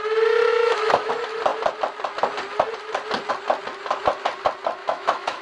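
Upgraded flywheel motors of a Nerf Rapidstrike CS-18 on 10.4 volts spooling up with a rising whine, then about a second in the blaster fires full-auto: a fast, even run of clacks, about six darts a second, over the steady motor whine, which drops slightly in pitch once the darts start feeding.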